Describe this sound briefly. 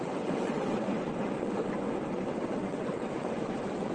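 Barnala combine harvester running steadily while harvesting paddy: a constant, even drone of engine and machinery.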